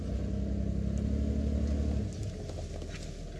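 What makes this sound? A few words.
pickup truck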